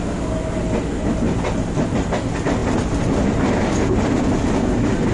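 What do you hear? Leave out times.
Ex-JR 203 series electric commuter train heard from inside its motor car while running, a steady rumble of wheels on rail with clickety-clack over the track.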